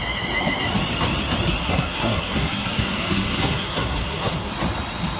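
Class 350 electric multiple unit passing close along the platform: a steady low rumble, its wheels clicking several times over the track, and a high wavering whine that rises slightly in pitch.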